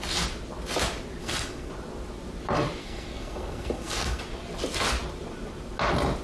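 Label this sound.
knife chopping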